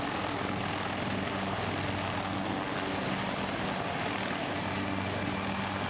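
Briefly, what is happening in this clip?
A formation of several military helicopters hovering together, attack and light observation types among them. Their rotors and turbines make a continuous, steady drone with a low throb.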